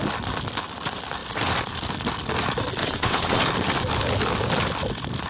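Scooter ride along a concrete sidewalk: a loud, uneven noise of the wheels rolling and wind buffeting the microphone.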